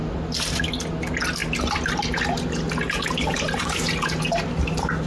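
A cat pawing at water in a plastic bowl: small, irregular splashes and drips, faint and scattered over several seconds.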